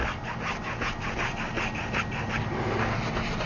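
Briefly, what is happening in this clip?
Paintbrush bristles scrubbing oil paint back and forth across a stretched canvas in quick repeated strokes, laying color on.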